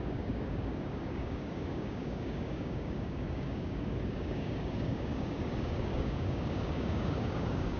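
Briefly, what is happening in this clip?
Sea surf washing and foaming against the boulders of a rock jetty.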